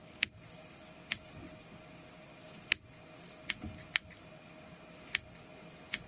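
Small fly-tying scissors snipping through the spun reindeer-hair body of a bomber fly, about seven sharp, separate snips at an uneven pace as the hair is trimmed to shape.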